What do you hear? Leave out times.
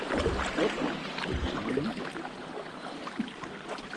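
Kayak paddle strokes dipping into the river, with small irregular splashes and drips of water off the blades.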